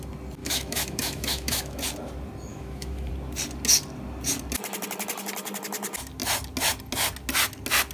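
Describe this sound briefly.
Handheld trigger spray bottle misting houseplants.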